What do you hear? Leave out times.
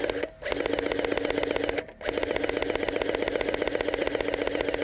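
M4-style airsoft rifle firing on full auto: two long bursts of rapid shots.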